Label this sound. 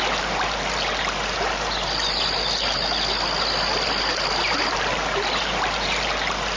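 stream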